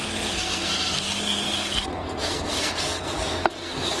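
A pepper mill grinding for about two seconds, then a wooden spoon scraping and tossing pasta in a frying pan.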